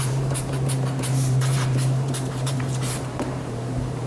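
Pen scratching on paper as someone writes: a run of short, faint strokes that ends with a sharper tick about three and a half seconds in. A steady low hum runs underneath.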